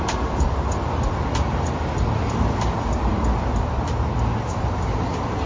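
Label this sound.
traffic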